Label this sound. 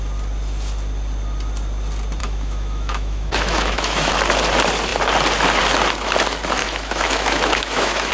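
palm fronds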